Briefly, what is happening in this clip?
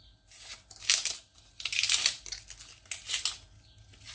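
Dry, papery onion skin crackling and tearing as it is peeled off by hand, in several short rustling bursts.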